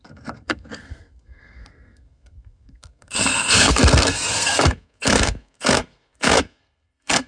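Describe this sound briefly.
Power drill working the steel ridge cap of a corrugated metal roof.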